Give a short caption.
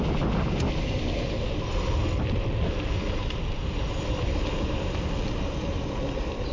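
Wind noise on the microphone and tyres rumbling over a gravel road as a gravel bike rolls along.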